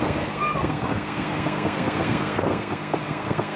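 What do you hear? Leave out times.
Motorboat engine running steadily under way, with wind on the microphone and irregular splashes of water against the hull.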